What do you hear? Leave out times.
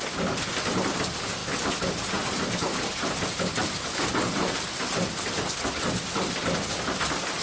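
Steady rain falling, an even hiss with occasional sharp ticks of single drops.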